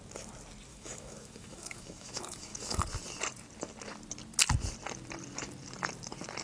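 Close-miked chewing of a mouthful of sushi roll: wet mouth clicks and smacks throughout, with two louder knocks, about three seconds in and just before five seconds.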